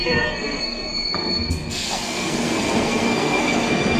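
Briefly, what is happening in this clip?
Rusich metro train running, heard from inside the passenger car: a steady rolling noise with a high whine.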